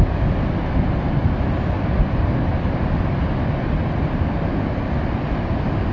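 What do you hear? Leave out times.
Niagara Falls' falling water making a steady, even rushing noise with no breaks.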